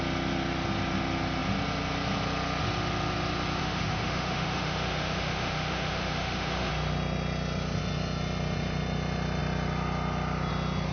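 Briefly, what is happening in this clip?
Small engine running steadily on a bowfishing boat.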